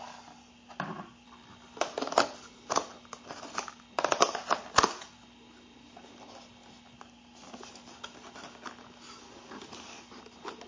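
Plastic clicks and rattles as an instax Wide film pack is slid into the film compartment of a Fujifilm instax Wide 300 camera, a run of sharp clicks over about three seconds ending in the loudest click just after four and a half seconds in. Softer handling of the camera's plastic back follows.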